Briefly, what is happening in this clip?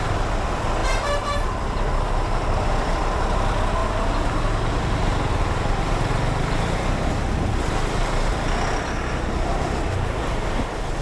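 Motorcycle riding at highway speed among trucks: a steady rumble of engine, wind and road noise, with vehicle horns sounding now and then.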